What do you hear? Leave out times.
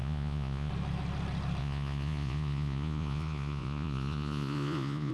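Car engines pulling away one after another: an engine revs up and drives off, fading out.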